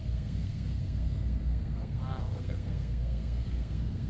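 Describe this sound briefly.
Steady low rumble of a tour boat under way, with wind buffeting the microphone and water rushing past the hull.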